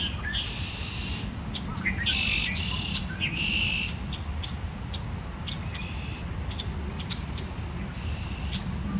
Bird Calls on Old Sib
Bird calls I recorded while strolling on a suburban road in late spring. Various types of birds with some rushing water, wind, cars, and movement noise in the background.
Recorded using Voice Memos on an iPhone 12 Pro.